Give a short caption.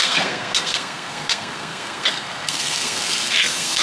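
Vegetables and fried rice sizzling in a steel wok over a gas burner.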